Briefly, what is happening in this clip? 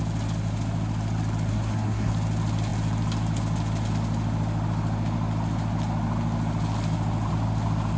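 Farm tractor engine running steadily under load while its rotary cutter mows tall grass and weeds.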